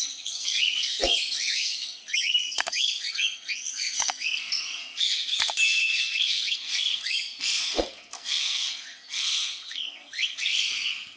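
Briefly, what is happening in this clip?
A flock of cockatiels chirping and chattering almost without pause in quick, high calls.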